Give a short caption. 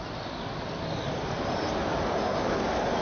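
Airbus A380-800's four jet engines on final approach: a distant rumble that grows louder.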